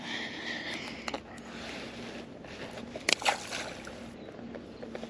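A porgy being worked off a jig by hand on a kayak, with small handling clicks, then the fish dropped back into calm water with a short splash about three and a half seconds in. A faint steady hum runs underneath.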